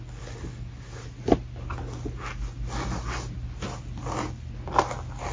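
Jacob wool being pulled and stroked across the wire teeth of a flat hand carder: faint, scratchy rasping strokes, with a sharper tick a little under one and a half seconds in and another about four and a half seconds in.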